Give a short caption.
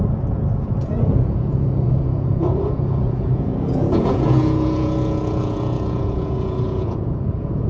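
The supercharged HEMI V8 of a 900-horsepower Dodge Hellcat with a Corsa exhaust, heard from inside the cabin at highway speed: a steady low drone over road noise.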